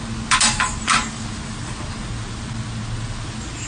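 Two short sharp clicks about half a second apart, over a faint steady low hum.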